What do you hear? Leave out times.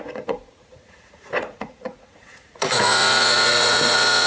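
Alarm buzzer of a 1959 Westinghouse clock radio sounding.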